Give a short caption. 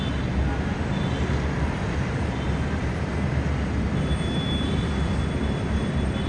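Steady wash of heavy city traffic heard from high above a busy multi-lane road, with faint high squeals now and then.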